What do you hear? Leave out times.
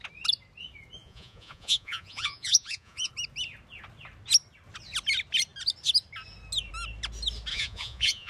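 Asian glossy starling (Aplonis panayensis) calling.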